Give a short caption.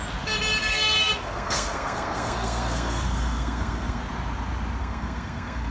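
Steady low rumble of a running vehicle.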